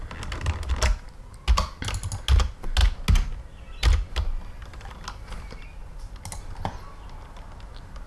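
Computer keyboard keys tapped in quick, irregular clusters, busiest in the first half and sparser after that, as shortcut keys are pressed while modelling in Blender.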